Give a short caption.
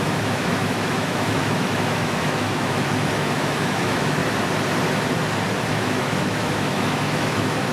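Electric floor fan blowing steadily: an even rush of air over a low motor hum.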